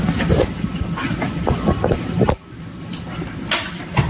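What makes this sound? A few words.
cardboard box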